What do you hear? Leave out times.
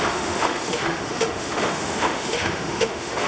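600-horsepower Snow (Worthington) horizontal reciprocating natural gas engine running steadily: its rods and valve gear click and knock in an even rhythm over a constant hiss.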